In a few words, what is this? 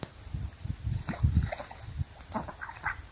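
ducks and geese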